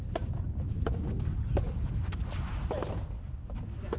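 Soft tennis rally: the serve and then rackets striking the rubber ball, a series of sharp short hits spaced under a second apart, over a steady low rumble.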